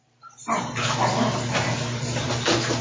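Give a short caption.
Dog barking in a quick run of about four barks.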